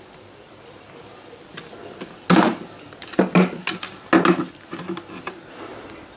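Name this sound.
multimeter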